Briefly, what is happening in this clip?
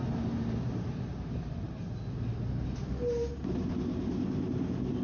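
City bus heard from inside, its diesel engine and drivetrain running with a steady drone and rattle.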